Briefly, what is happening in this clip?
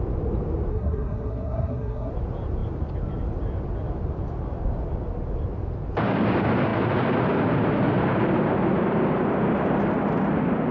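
Boeing 777 jet engines rumbling low as the airliner climbs away after takeoff.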